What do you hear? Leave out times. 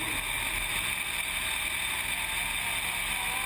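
Dirt-track race car's V8 engine running hard under racing load, heard from inside the cockpit as a steady, loud mix of engine and wind noise.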